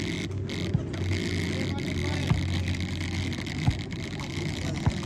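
A volleyball being struck four times in a rally, short sharp thumps a little over a second apart, the second and fourth the loudest, over a steady murmur of spectators.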